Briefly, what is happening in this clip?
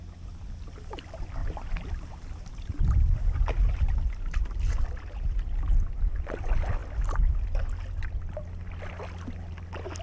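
Kayak paddle strokes splashing into river water, with wind rumbling on the microphone.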